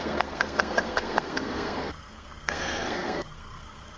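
Cessna 172 Skyhawk touching down: a pulsing warning tone from the stall warning horn over the idling engine in the flare, stopping about one and a half seconds in. A short burst of noise follows near the three-second mark as the wheels meet the runway in a slightly rough landing.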